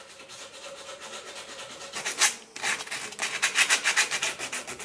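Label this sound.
sandpaper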